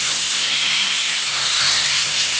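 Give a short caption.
Angle grinder running against the painted steel of a dump truck body, grinding the paint off down to bare metal, with a steady harsh grinding noise over the motor's hum.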